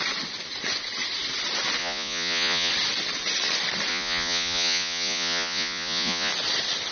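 Dry maize leaves and stalks rustling and crackling as a person pushes through a corn field, a plastic basket brushing against the plants, with small snaps scattered through it.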